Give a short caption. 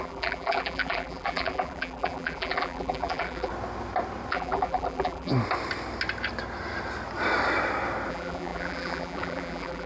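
Hand tools working on metal engine parts.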